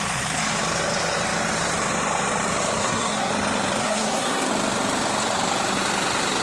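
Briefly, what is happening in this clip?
Chaff cutter (kutti machine) running at full speed, chopping dry straw and blowing the chaff out in a loud, steady mechanical noise.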